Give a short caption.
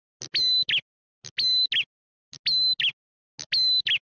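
Looped bird-trapping lure recording of a ciblek klawu (prenjak atas) calling.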